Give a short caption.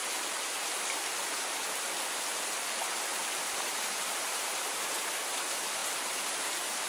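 Rain falling steadily: an even, unbroken hiss with no single drops standing out and no thunder.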